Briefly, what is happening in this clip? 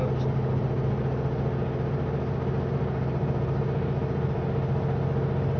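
Kenworth W900L semi truck's diesel engine running steadily at highway speed, with tyre and wind noise.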